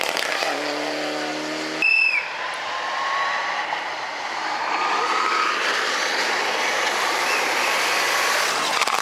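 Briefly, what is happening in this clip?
Rally cars at full speed on a wet gravel stage: engines revving hard, their pitch rising and falling through the gears, over a steady hiss of tyres on loose gravel and mud.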